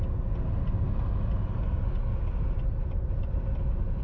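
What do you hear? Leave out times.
Cab of a Volvo semi-truck at highway speed: a steady, unbroken drone of engine, tyres and wind, with a steady hum running through it.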